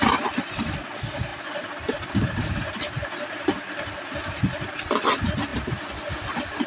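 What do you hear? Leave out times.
Cardboard carton of a dinner set being opened by hand: flaps pulled back, packaging paper handled, with irregular soft knocks and rubbing.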